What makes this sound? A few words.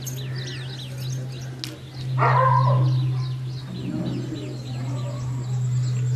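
dog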